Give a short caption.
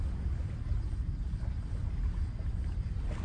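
Wind buffeting the microphone at the seashore: a steady, heavy low rumble.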